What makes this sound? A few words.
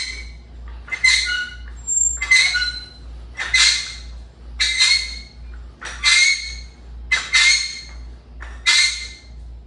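breathing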